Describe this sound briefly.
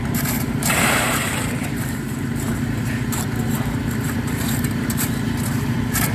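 A small engine driving construction machinery runs steadily.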